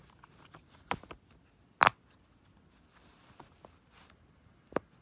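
Silicone pop-it fidget toy being pressed: a handful of separate sharp pops, the loudest about two seconds in.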